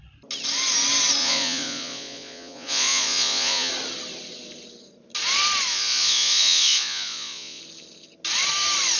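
Handheld electric drill boring into short pieces of tree branch, run in four bursts of two to three seconds each with a sudden start. The motor's whine sags and recovers in pitch as the bit bites into the wood.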